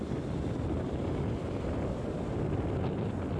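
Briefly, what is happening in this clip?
Steady wind rumbling on the microphone.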